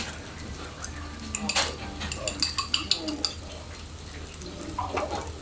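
Long cooking chopsticks clicking against a small ceramic bowl as egg is beaten, with pot and dish clinks, over cutlets simmering and sizzling in broth in small single-serving pans on gas burners and a steady low hum.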